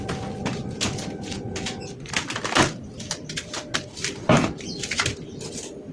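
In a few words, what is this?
plastic packet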